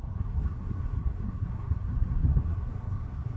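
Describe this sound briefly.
Motorcycle engine running steadily while riding, with wind noise on the microphone.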